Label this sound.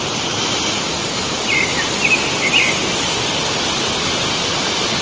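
waterfall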